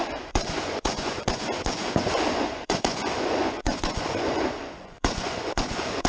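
Rifle shots fired in a practical shooting stage: about a dozen sharp cracks at an irregular pace, some in quick pairs, each ringing out in echo across the range.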